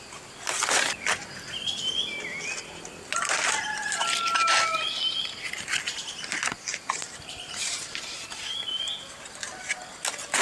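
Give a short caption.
Cashew leaves rustling and stalks snapping as young leaves are plucked by hand from the tree. It comes as a string of irregular sharp crackles and swishes, some much louder than others.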